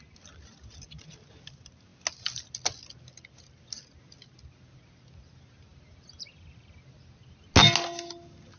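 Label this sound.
air rifle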